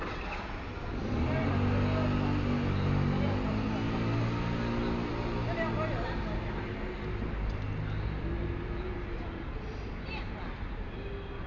Pudong New Area, Shanghai - In the Atrium Plaza
In the Atrium Plaza, Discharge, The crowd, Electric cars, Binaural recording, Zoom H6+ Soundman OKM II